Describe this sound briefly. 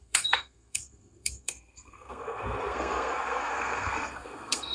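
Usha induction cooktop's touch panel beeping as its buttons are pressed.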